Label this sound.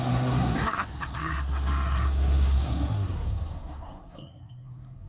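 car engine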